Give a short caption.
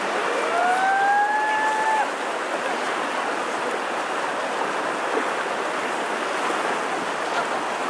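River water rushing and splashing over rocks in a riffle, a steady hiss.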